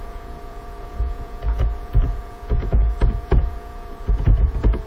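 Typing on a computer keyboard: a run of irregular keystrokes, each a sharp click with a low thud, starting about a second in, over a steady hum.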